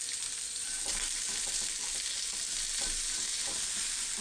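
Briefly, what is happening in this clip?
Sliced onions sizzling in a hot frying pan.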